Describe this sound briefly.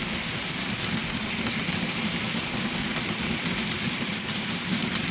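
N scale model train rolling along the track: a steady hissing rush of the small wheels on the rails and the running gear, with scattered light clicks.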